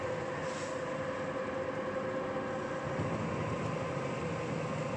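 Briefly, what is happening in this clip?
Electric feed pellet mill running steadily under load, a constant mechanical hum and whine with several steady tones.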